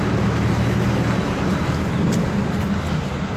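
Steady outdoor street background with a low hum of distant traffic.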